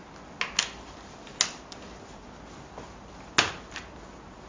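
A ratchet wrench and hand tools clinking against the steel dies of a small power hammer while the top die is being fitted: a handful of sharp metallic clicks, unevenly spaced, the loudest a heavier knock about three and a half seconds in. The hammer itself is not running.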